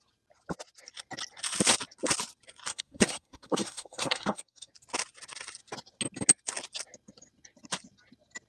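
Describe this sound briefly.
Irregular scraping and clicking as a lathe quick-change tool holder is handled on a workbench and brushed off with a paintbrush, with small metal clicks and knocks.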